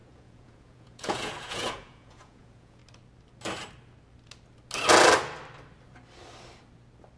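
Cordless drill/driver running in short bursts as it drives screws to fasten the light fixture closed: three runs, the third the loudest, then a fainter short one near the end.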